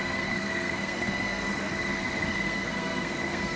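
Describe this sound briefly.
Helicopter running with its engines and rotor turning, a steady high whine over a steady drone, heard at the open cabin door.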